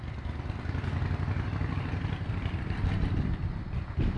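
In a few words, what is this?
excavator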